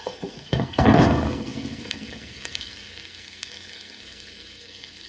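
Air fryer basket drawer pulled open with a clunk and scrape about a second in, then bacon-wrapped steaks sizzling faintly in the hot basket, the sizzle slowly dying away with small crackles.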